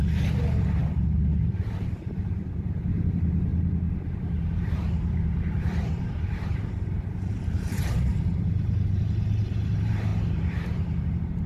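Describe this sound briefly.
Low car engine rumble at road speed in traffic, heard from inside a following car, with several brief swells of passing vehicles going by.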